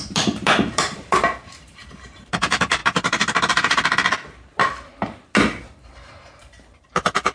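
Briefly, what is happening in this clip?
Roughing out a wooden axe handle blank.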